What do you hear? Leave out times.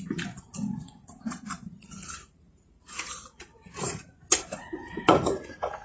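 Crisp bites and wet chewing of watery rose apple (tambis), heard as many short crunchy clicks.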